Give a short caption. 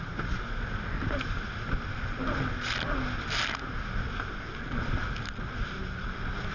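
Jet ski engine running at speed, its pitch stepping up and down with the throttle, over the rush of water and spray against the hull.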